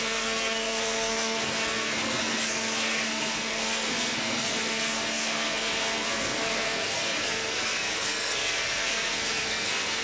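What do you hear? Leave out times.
Horizontal cardboard baler running, its hydraulic power unit and feed conveyor making a steady mechanical drone over a wide rushing noise.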